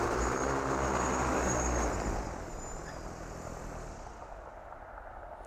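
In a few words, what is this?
drone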